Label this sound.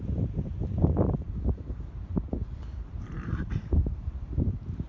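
wind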